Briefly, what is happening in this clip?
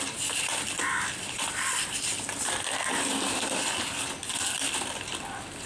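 A hand squeezing and kneading a wet, white crystalline mass in a glass bowl.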